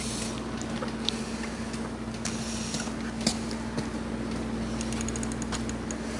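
A steady low engine hum with scattered light clicks. About five seconds in comes a brief, fast run of ticks as the spinning reel's drag gives line to a hooked fish.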